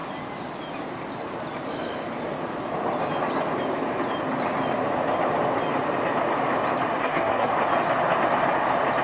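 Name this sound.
ambient noise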